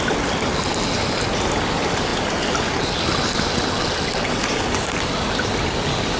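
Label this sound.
trickling water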